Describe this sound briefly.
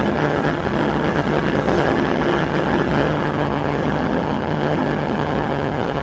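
Class 156 Super Sprinter diesel multiple unit departing, its Cummins underfloor diesel engines running under power over a steady noise of wheels on rail.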